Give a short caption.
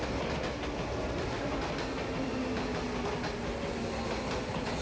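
Electric commuter train on the Sagami Railway main line running through the station with a steady rumble and wheel clatter.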